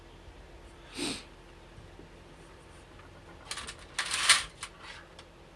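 Small metal lockpicking tools, a tension wrench and pick, clinking and rattling together as they are picked up and sorted, in a cluster about four seconds in. A brief rustle comes about a second in.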